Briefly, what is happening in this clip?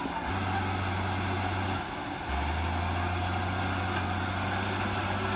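Bulldozer's diesel engine running hard.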